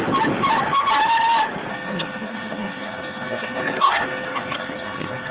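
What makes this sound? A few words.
car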